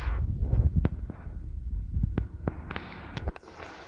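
Low rumbling with a few faint clicks; the rumble drops away about three and a half seconds in.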